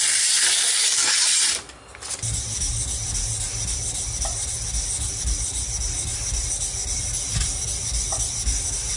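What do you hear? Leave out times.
A sashimi knife's steel blade being stroked back and forth on a wet whetstone, a steady scraping rub.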